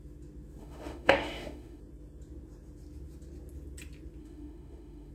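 Kitchen knife cutting peeled tomatoes on a wooden cutting board: a few short knocks of the blade on the board, the loudest about a second in, over a low background.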